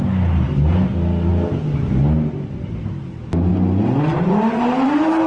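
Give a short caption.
Turbocharged 1JZ inline-six in a Nissan S13 drift car revving hard during donuts.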